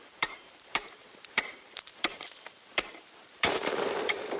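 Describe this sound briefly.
Hatchet chopping a hole in clear, thick new ice.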